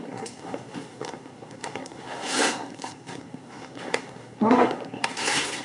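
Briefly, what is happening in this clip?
Monster High doll box of cardboard and clear plastic being handled and worked open, crinkling and rustling with irregular small clicks. Louder crackles come a few times.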